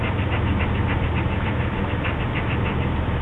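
Eraser rubbed quickly back and forth on drawing paper: faint, evenly spaced rubbing strokes, several a second.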